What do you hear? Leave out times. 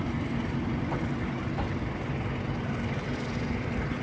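Diesel-hauled passenger train rolling past close by, its wheels rumbling steadily on the rails.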